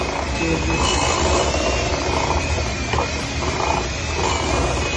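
Electric hand mixer running steadily, its beaters churning a thick creamed butter, sugar and egg cookie dough in a glass bowl, with a single sharp click about three seconds in.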